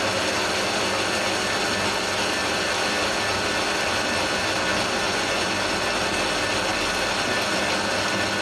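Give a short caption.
Benchtop drill press cutting into a metal plate, a steady drilling whir.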